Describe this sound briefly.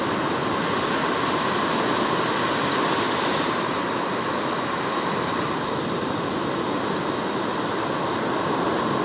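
Rough surf breaking steadily on a sandy beach, with wind blowing across the microphone.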